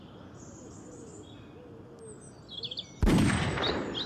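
Woodland songbirds chirping, with a short descending trill about two and a half seconds in. Just after three seconds a sudden loud burst of noise cuts in and fades over the last second.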